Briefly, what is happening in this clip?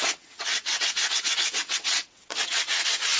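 Hickory axe handle being hand-sanded with an abrasive sheet, rubbing it down ready for oiling.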